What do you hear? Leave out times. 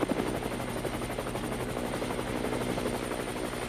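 DJI Phantom Vision+ quadcopter's motors and propellers buzzing steadily and loudly, picked up by the drone's own camera.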